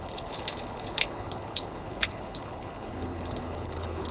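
Water draining from an upturned glass jar through a coffee filter, falling in irregular drips, each a sharp little tick. The filter makes the draining slow. A low hum comes in about three seconds in.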